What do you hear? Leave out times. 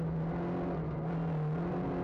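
Rally car engine running hard at high revs, heard loud from inside the cockpit.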